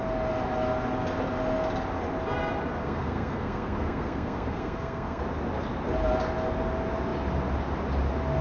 Pumpjack well behind storefront church, Los Angeles